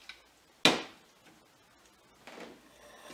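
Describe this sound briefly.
Ice cubes, a glass ice bowl and a stainless steel cocktail shaker being handled on a stone countertop.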